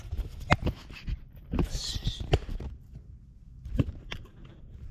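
A handful of sharp knocks and taps from handling gear and setting the camera down, with a short hiss a little past one and a half seconds in.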